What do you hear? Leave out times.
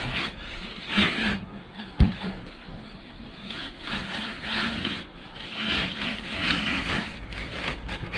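Plasterboard knife blade scoring a sheet of closed-cell polyurethane foam along the edge of a timber template.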